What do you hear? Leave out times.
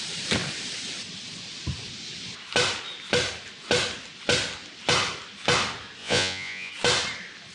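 Wood being chopped by hand.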